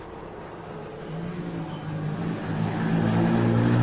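A motor vehicle engine running at a steady pitch, growing steadily louder as it approaches.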